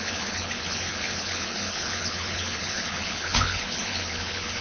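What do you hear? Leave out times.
Steady hiss of a water tap running.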